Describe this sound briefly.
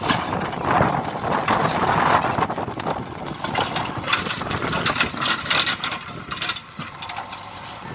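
JCB backhoe loader's diesel engine running under load as its rear bucket digs into soil and drags broken concrete, with many knocks and clatter of concrete and rubble.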